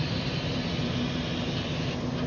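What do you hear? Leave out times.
Linden Sandingmaster SA-3200-1350 wide-belt sander running, a steady mechanical hum and whir.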